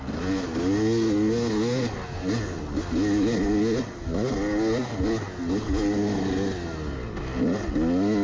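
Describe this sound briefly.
Yamaha 250 two-stroke dirt bike engine revving up and down repeatedly under hard riding.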